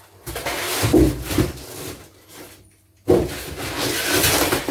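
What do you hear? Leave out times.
Styrofoam packing blocks being lifted out of a cardboard box, foam rubbing and scraping against foam and cardboard in four bursts of handling noise, with dull knocks as pieces are pulled free and set down.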